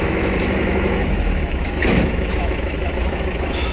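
Heavy vehicle engines idling steadily under one loud gunshot about two seconds in that echoes briefly, with a couple of fainter distant cracks of gunfire.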